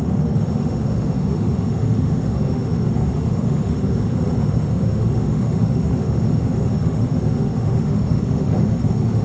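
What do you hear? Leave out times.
Steady low hum and rumble with a constant hiss, the unchanging background noise of a room picked up by a camera microphone.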